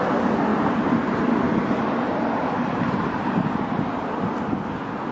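Steady road-traffic noise: an even rushing sound with no distinct engine note, which breaks off abruptly near the end.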